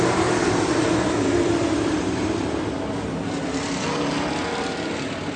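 A pack of dirt-track modified race cars racing past, their V8 engines blended together into one steady, loud sound that grows a little quieter in the second half.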